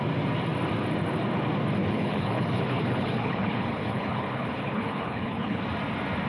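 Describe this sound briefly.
Steam locomotive hauling a passenger train at speed.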